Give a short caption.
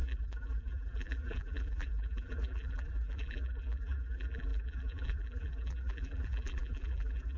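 Mountain bike being ridden, heard through an action camera's microphone: a steady low rumble of wind and rolling noise, with frequent small knocks and rattles from the bike over rough ground.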